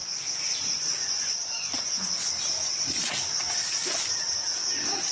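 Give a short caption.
A steady high-pitched chorus of insects, with scattered small clicks and knocks from hands working wet mud.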